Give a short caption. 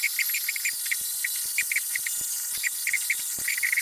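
Corded electric drill with a Forstner-type bit boring a hole through a painted wooden board: a steady high motor whine with a rapid crackle of the bit cutting wood.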